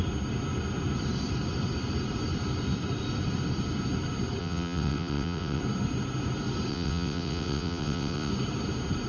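Cessna 340's twin turbocharged six-cylinder piston engines and propellers running steadily while the plane taxis, heard from inside the cabin as a dense, even drone with a low rumble and several steady tones above it.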